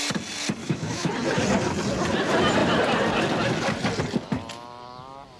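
Corded electric drill with a screwdriver bit driving screws into a wooden board: the motor's pitch rises as it starts, then a long grinding noise as the screws go in. Near the end the motor speeds up again.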